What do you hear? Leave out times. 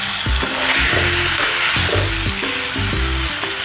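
Metal spoon stirring raw Indian anchovies and spices in a clay pot: a steady hiss with a few sharp clinks of the spoon against the pot.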